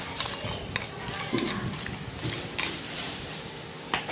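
A few light clinks and knocks of a bowl and kitchen utensils being handled while a salad is seasoned with sugar.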